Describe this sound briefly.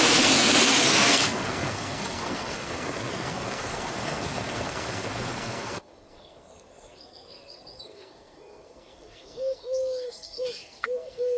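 A mountain stream rushing over rocks, a steady noise of running water.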